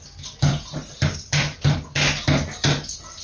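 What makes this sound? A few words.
kitchen clatter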